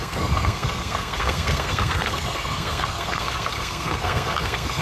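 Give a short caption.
Passenger train running along the track, heard through an open barred window: a steady rumble of wheels on rails mixed with rushing air and a steady whine.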